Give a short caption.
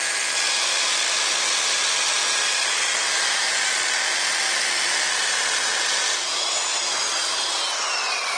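ES산업 DC1004S dry core drill with a 65 mm dry diamond core bit cutting into a concrete curb stone, its motor running under load with the grinding of the bit against the stone.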